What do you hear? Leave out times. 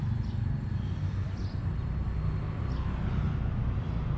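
Steady low rumble of street traffic, with a few faint short high-pitched sounds now and then.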